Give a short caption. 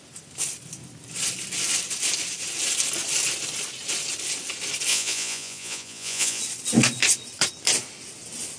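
Scattered knocks, clicks and crinkling of objects being handled.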